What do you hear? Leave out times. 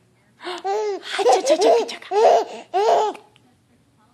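A baby laughing in bursts of high-pitched, rising-and-falling squeals.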